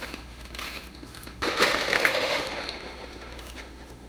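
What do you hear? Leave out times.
Soft close-up chewing of a Big Mac, with many small wet mouth clicks.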